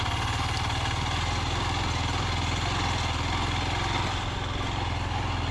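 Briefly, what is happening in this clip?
Royal Enfield Himalayan's 411 cc single-cylinder engine running steadily on the throttle.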